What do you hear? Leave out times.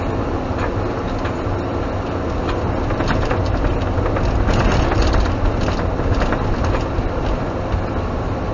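Camper van driving on a narrow, rough road, heard from inside the cab: a steady engine and tyre rumble with scattered rattles and knocks.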